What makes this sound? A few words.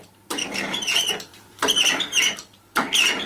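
decal roller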